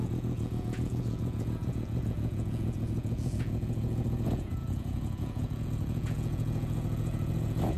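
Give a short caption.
Yamaha YZF-R1's 998 cc crossplane inline-four, just cold-started, running at a fast idle through an Akrapovic exhaust.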